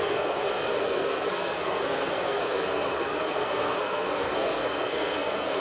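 Steady machinery drone with a hiss and several faint steady tones, unchanging throughout: the running noise of a large industrial assembly hall while an overhead crane is working.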